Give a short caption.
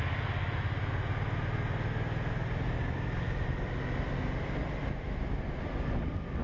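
Wind buffeting the microphone of a camera on a moving motorcycle, with the motorcycle's engine and road noise running underneath.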